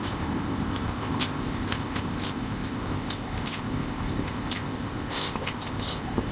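Close-miked eating sounds: irregular wet smacks and clicks of chewing and of fingers mixing basmati rice with chicken curry on a steel plate, a little busier near the end.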